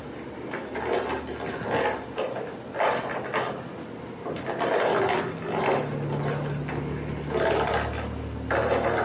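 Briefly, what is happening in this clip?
Clear plastic hamster ball rolling and bumping over a rug as a kitten paws and pushes it: irregular knocks and rumbles, with a small toy inside rattling and jingling.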